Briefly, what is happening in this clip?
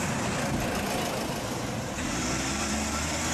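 Road traffic crossing a railway level crossing after the barriers lift: cars and a small delivery truck drive over, engines running and pulling away as they pass.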